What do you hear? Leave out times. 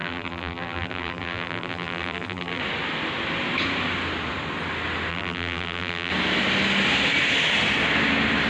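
Steady road traffic noise, a hiss of passing cars.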